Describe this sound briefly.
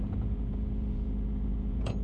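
Takeuchi TB125 mini excavator's diesel engine running steadily.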